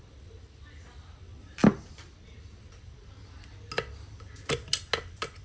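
Pliers knocking and clicking against the metal parts and housing of a Kärcher HD 585 pressure washer pump: one loud knock about two seconds in, then a quick run of smaller clicks near the end.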